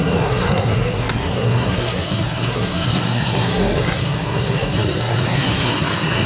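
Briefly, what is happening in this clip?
Claas Lexion 780 combine harvester running while it cuts wheat and unloads grain through its auger into a chaser bin, with a John Deere 6215R tractor running alongside: a steady engine drone.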